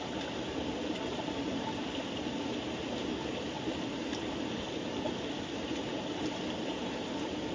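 A steady rush of flowing water.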